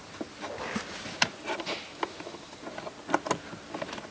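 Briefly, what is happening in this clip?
Plastic clicks and taps of a 2012 Kia Sportage glovebox being worked by hand as its side stops are turned back into place. Irregular sharp clicks and knocks come scattered throughout, with faint rustling between them.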